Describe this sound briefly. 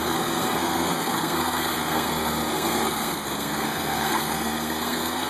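Towable stump grinder's engine running steadily under load while its cutter wheel grinds into a tree stump. The engine pitch sags and recovers gently a few times as the wheel is swung across the stump.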